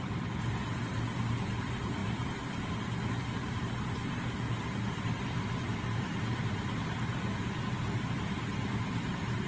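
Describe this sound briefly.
Homemade neodymium magnet machine running steadily: a small DC electric starter motor turns the spinning magnet wheels and crankshafts, with further DC motors turned as generators.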